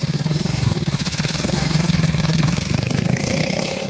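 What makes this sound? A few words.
motorcycle engine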